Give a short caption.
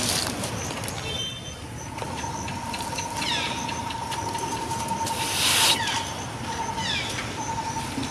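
Outdoor birdsong.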